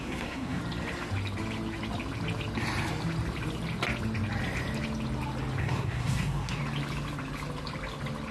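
Steady rushing hiss of a gas stove burner under a comal where corn tortillas are warming, with a single sharp tap a little after three and a half seconds in.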